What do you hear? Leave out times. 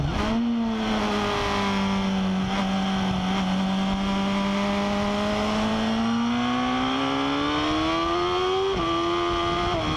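Suzuki GSX-R1000 K8's inline-four engine heard from on board at speed, its pitch rising and falling with the throttle.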